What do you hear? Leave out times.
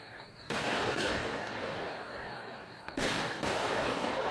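Total FX Lunar Ray, a 12-shot 30mm firework cake, firing shot after shot.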